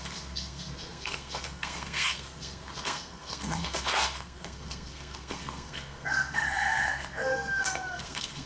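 A rooster crows once, a call of about two seconds near the end. Before it, several clicks and knocks, the loudest a sharp click about halfway through.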